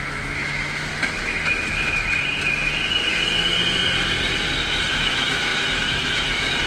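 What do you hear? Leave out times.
Snowmobile engine running under way, heard from the rider's seat.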